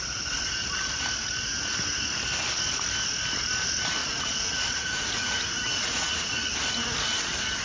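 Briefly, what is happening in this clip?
Chorus of insects such as crickets or cicadas, a steady shrill drone in several high pitches at once.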